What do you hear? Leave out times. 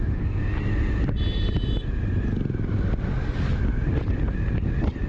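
Motorcycle riding on the road, its engine running steadily under heavy wind rush on the rider's microphone.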